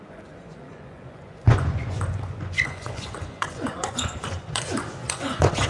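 A table tennis serve and rally. After a hush of over a second comes one sharp knock with a low thud, the loudest sound, then the celluloid ball clicks off the rubber bats and the table about twice a second.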